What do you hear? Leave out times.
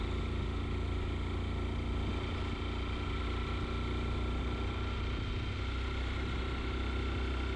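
Vehicle engine running while driving up a road, over a heavy low rumble.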